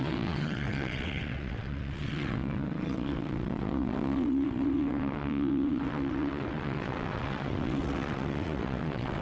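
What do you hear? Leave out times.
Motocross bike engine heard up close from an onboard camera, revving hard under race throttle, its pitch climbing and dropping over and over as the rider accelerates, shifts and rolls off for corners.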